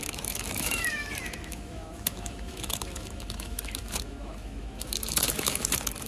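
Plastic bread bags crinkling and rustling as a hand handles and shifts them on the shelf, loudest near the end. A short high-pitched call sounds about a second in.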